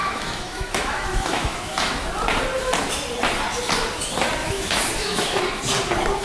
Ecole Ampère - Neudorf, Strasbourg, France - Inside the school
Recording of some childrin walking through the school.
November 2016